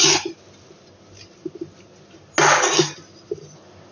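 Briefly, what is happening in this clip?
Metal spoon scraping and knocking against a kadhai while stirring noodles.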